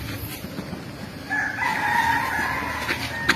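One long, high animal call of about two seconds, starting about one and a half seconds in and holding a fairly steady pitch after a slight rise. A sharp click comes just after it ends.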